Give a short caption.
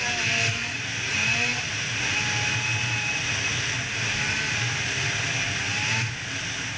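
Snowmobile engine running at speed, its pitch wavering up and down with the throttle, over a steady rushing noise.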